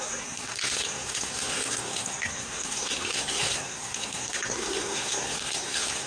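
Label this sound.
ocelot chewing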